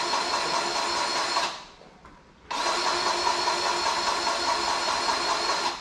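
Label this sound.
grease gun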